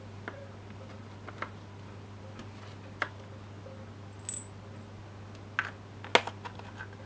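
Small steel bolts and fittings from an AC compressor clutch puller kit clinking against its metal holder plate as they are handled. Scattered light clicks, one bright ringing metallic clink about four and a half seconds in, then a quick run of sharper clicks, over a faint steady hum.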